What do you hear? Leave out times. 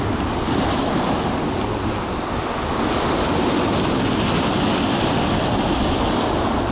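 Sea surf breaking and washing up a pebble beach, with wind noise on the microphone.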